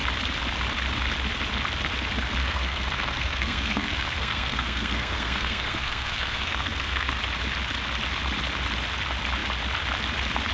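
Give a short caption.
Airmax PondSeries 2 HP floating fountain running, its double-arch spray splashing back onto the pond surface in a steady rain-like hiss, with a low steady rumble underneath.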